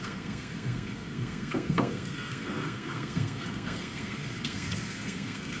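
Meeting-room background noise: a steady hiss and hum with a few faint knocks and rustles, the sharpest knock about one and a half seconds in.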